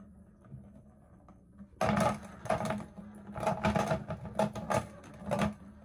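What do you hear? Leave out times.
Plastic circular track cat toy clattering as a cat bats the ball around it.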